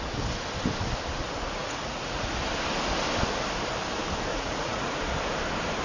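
Ocean surf breaking and washing onto a beach: a steady rush of waves, with wind rumbling on the microphone.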